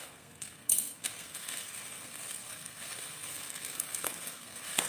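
Plastic courier mailer bag being handled and torn open, crinkling, with a loud crackle about a second in.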